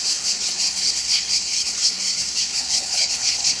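A steady chorus of insects chirping outdoors, pulsing rapidly several times a second, with a faint low hum beneath.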